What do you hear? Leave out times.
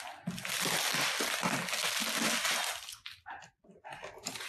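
Plastic stretch wrap crinkling and tearing as it is pulled off a cardboard box by hand, in irregular rustling bursts with a few sharp cracks.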